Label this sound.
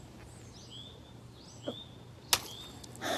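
water balloon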